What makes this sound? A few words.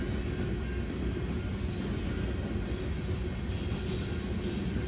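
freight train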